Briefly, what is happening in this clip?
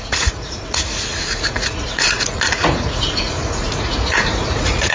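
Ragdoll cat biting and chewing a plastic drinking straw, making a run of sharp clicks and crunches.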